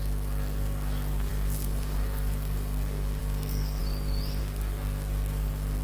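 Steady low electrical hum with a faint hiss, the room tone of a desk microphone, with two faint high chirps, one just after the start and one about three and a half seconds in.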